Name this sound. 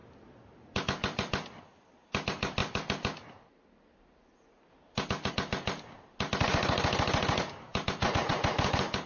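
gunfire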